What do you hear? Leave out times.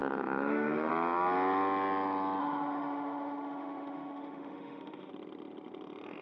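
Piston engines of large radio-controlled scale model aircraft running on the ground.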